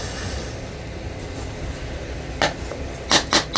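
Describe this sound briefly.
Flint being worked by hand.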